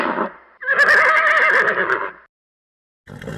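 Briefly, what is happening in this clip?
Horse whinnying: several loud neighs with a quavering pitch.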